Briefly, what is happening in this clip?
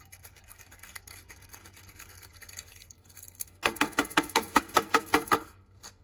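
Valve springs on a wire hanger being swished through a bucket of gun wash solvent, the liquid sloshing and swirling.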